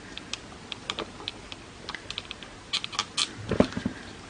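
Small plastic clicks and taps as the head and body of a plastic collectible figure are handled and pushed together, with a louder, deeper knock a little before the end.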